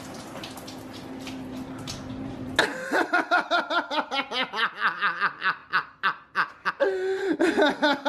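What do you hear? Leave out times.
A person laughing hard: a long run of short, rapid 'ha' bursts that rise and fall in pitch.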